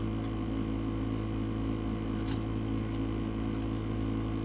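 Baseball trading cards being flipped through by hand: a few faint, light clicks and slides of card stock over a steady low background hum.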